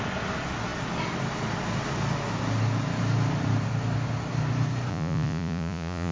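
A steady low hum that drifts slowly in pitch, over a constant background noise.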